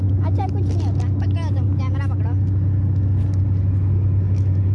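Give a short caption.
Car interior noise at motorway speed: a steady low drone from engine and road, with children's voices calling out over it again and again.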